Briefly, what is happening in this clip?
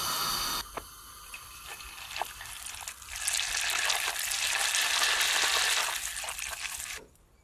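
Butter sizzling in a stainless steel saucepan as it melts and foams on its way to browning, a steady hiss heard in two stretches.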